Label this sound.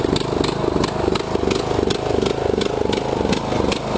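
lawn mower engine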